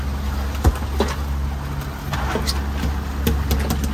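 Boat engine running steadily, with scattered knocks and clicks, the sharpest a little under a second in.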